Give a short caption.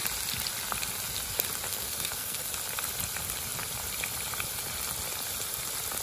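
Chicken deep-frying in hot oil.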